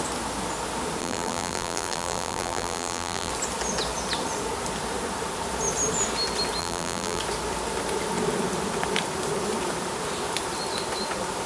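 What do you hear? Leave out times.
Outdoor ambience: a steady faint hum and hiss, with scattered brief high-pitched bird chirps and a few faint clicks. There is no drumming rhythm.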